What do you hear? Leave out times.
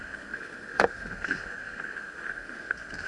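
Capsized kayak in whitewater: muffled churning and bubbling of the rapid, heard through the underwater deck-mounted camera.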